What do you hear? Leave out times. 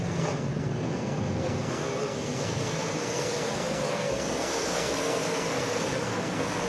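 A field of dirt-track modified race cars racing at speed, their V8 engines making a loud, continuous din whose pitch wavers as the cars pass by and go round the track.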